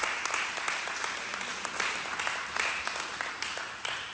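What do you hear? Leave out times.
A large group of people applauding, many hands clapping at once.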